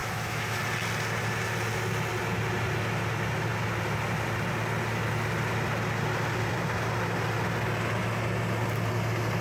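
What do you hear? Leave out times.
Claas Mega combine harvester working in standing corn: a steady deep engine drone with the dense rushing noise of the header and threshing.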